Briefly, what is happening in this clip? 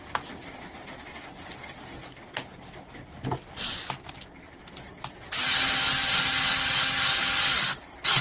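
Cordless drill-driver spinning in short bursts as it drives the screws of a UK three-pin mains plug.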